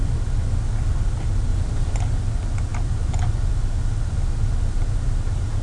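Light clicks from computer input over a steady low hum: a small cluster around the middle and a couple more near the end.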